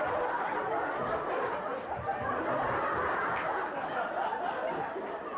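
Audience laughing and chattering: a steady mix of many voices.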